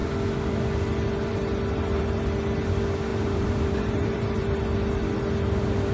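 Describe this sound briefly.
Injection moulding machine for PP bottle preforms running with a steady mechanical hum over a constant rushing noise.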